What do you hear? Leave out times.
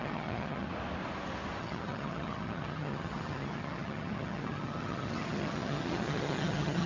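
Steady city street traffic noise.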